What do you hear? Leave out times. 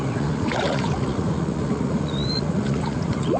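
A hooked carp splashing at the surface just off the bank.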